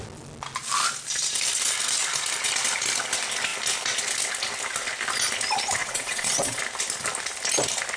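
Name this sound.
frying food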